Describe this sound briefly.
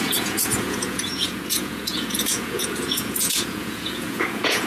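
Paper and a sheet of foam adhesive pads being handled and peeled on a craft table: scattered small crackles, taps and short rustles.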